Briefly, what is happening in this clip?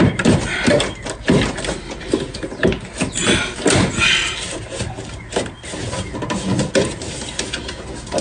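Irregular knocks, clicks and scrapes of hard plastic as an engine air filter and its plastic air box are worked loose and pulled up by hand.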